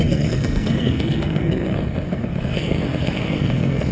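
A short thud and scrape right at the start, then a dirt bike engine running at a steady low idle.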